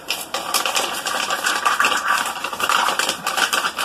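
Small hard objects clattering and scraping as a hand rummages through them: a dense, unbroken run of clicks and rattles.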